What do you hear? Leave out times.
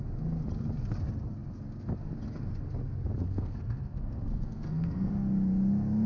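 Twin-turbo Nissan 350Z's V6 engine driven hard, its pitch climbing and falling back several times as it accelerates and lifts or shifts.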